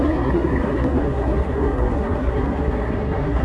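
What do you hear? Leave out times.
Union Pacific diesel-electric locomotives rolling slowly past close by: a continuous engine drone and rumble of wheels on rail, with a steady high tone over it throughout.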